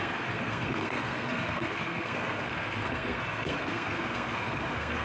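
A few sharp plastic clicks and taps from an action-camera mount being handled and fitted on a motorcycle helmet, the loudest about two-thirds of the way in, over a steady background hiss.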